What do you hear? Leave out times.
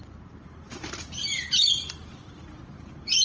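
Birds calling.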